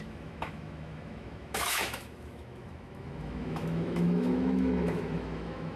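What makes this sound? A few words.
shovel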